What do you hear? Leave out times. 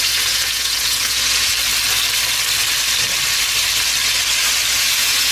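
Beef steaks sizzling in hot oil in a frying pan.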